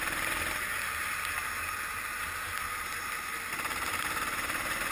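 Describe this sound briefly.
Go-kart engine heard from onboard on a wet track, its note rising repeatedly as it accelerates out of corners and falling as it lifts off. A steady rushing hiss of wind and water spray runs underneath.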